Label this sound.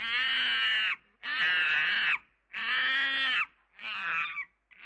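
monkey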